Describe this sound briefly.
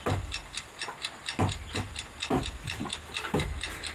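Clock ticking.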